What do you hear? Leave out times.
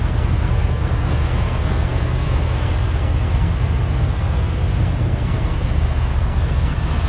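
Sportfishing boat under way at trolling speed: its engines give a steady low drone under the rush of the wake, with wind on the microphone.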